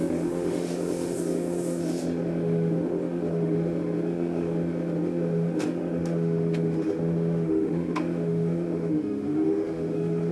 day of champions ... silverstone ... pit lane walkabout ... rode lavaliers clipped to hat to ls 11 ...